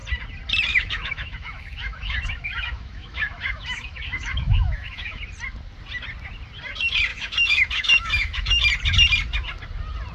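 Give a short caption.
A flock of grey francolins calling over one another in harsh squawking chatter that swells and eases in bouts, as rival groups squabble. Low wind rumble on the microphone comes and goes.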